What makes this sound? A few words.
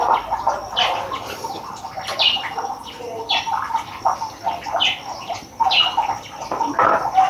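bird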